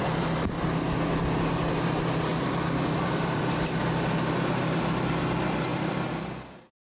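A steady engine drone with a broad hiss over it, running evenly and then fading out to silence near the end.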